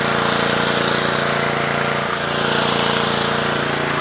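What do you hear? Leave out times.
Honda GCV190 single-cylinder engine of a gas pressure washer running steadily, with the hiss of water jets from a pressure-washer water broom spraying concrete.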